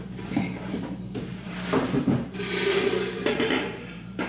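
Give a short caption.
Thin plastic wrapping rustling while the parts of a new electric grill are handled: the ribbed grill plate and plastic pieces knock and clatter lightly a few times. A steady low hum runs underneath.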